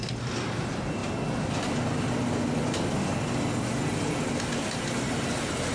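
Steady mechanical hum of a convenience store's coolers and drink machines, with a few light clicks of candy rolls being handled at the start.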